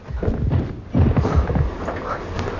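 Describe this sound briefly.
Hurried footsteps with scuffing and rustling.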